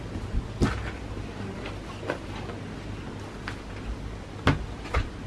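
Large paper cross-stitch pattern chart being unfolded and pressed flat on a table: several soft paper crackles and taps, the loudest about four and a half seconds in.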